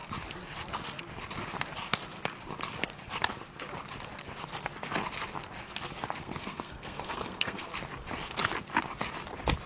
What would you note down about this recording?
Metabolic Studio Sonic Division Archives: Recording of mule hoofs taken during "100 Mules Walk the Los Angeles Aqueduct. Recorded with two Shure VP64 microphones attaches to either side of saddle on one mule